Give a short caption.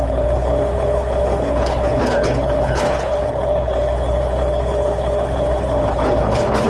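Radio-controlled toy excavators digging: a steady motor whine runs throughout, with shorter motor whirs coming and going as the booms and buckets move.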